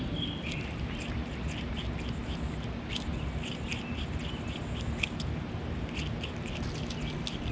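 Black-tailed prairie dogs chewing carrot and kale: quick, irregular crunching clicks.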